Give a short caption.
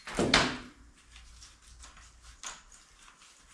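Tools being worked on a dirt bike during disassembly.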